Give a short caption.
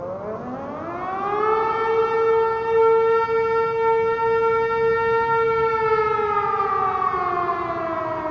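A man imitating an air-raid siren with his voice through cupped hands.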